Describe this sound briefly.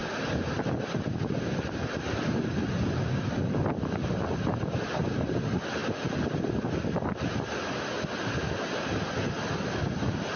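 Large waterfall in heavy, muddy flow: a loud, steady rushing of falling water that never lets up.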